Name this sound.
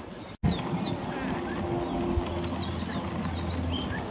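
songbird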